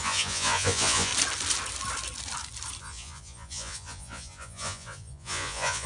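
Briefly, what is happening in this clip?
Two dogs playing tug-of-war with a leash on gravel.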